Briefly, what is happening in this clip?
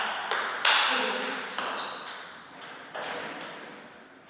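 Plastic table tennis ball struck back and forth in rallies: quick series of sharp clicks off the paddles and the table. The clicks come in several bursts with short pauses between points.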